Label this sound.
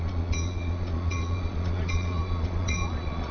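locomotive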